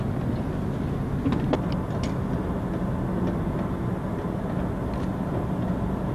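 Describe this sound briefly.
A steady low machinery hum from the airfield.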